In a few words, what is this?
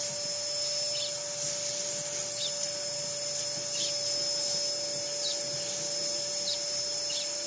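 vacuum cleaner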